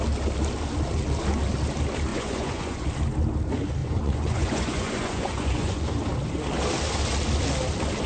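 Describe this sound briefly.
Wind buffeting the microphone over open sea.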